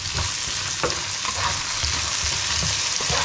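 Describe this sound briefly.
Diced potatoes frying in butter in a pan with a steady sizzle.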